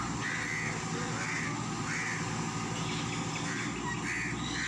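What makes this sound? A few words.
excavator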